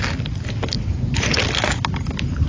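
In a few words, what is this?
drink with ice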